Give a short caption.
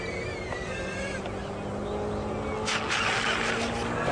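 Electric ducted fans of a small RC Boeing 747 model running with a steady whine and hum during a landing approach.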